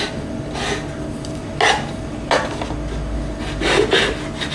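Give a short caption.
Small kitchen knife cutting sun-dried tomatoes on a wooden cutting board.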